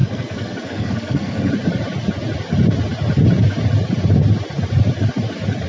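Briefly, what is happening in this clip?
Wooden spatula stirring and scraping dry lentils, dried red chillies and curry leaves around a pan as they roast for idli podi: an irregular, rough rustling scrape.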